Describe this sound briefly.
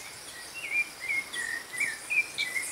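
Forest ambience: a steady high-pitched insect drone under a long run of quick, repeated chirping notes from a bird.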